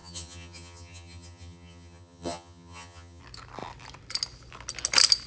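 Rubber plastisol guard being worked off a Husky 1AS fuel nozzle: scattered clicks and rubbing of rubber on metal, with a louder flurry of crunching handling noise about four and a half seconds in.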